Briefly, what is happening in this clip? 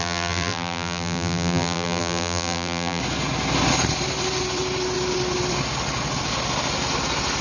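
Homemade bandsaw mill running and sawing through a dried teak log: a steady machine drone with the blade cutting the wood as the log is fed along the table.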